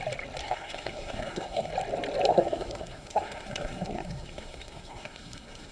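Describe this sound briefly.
Muffled, surging water noise picked up underwater by a camera in its housing.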